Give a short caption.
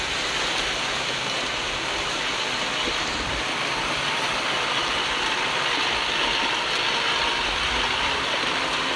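Komatsu D51PX crawler bulldozer's diesel engine running steadily under load, a dense rumbling noise with a few heavy low thuds.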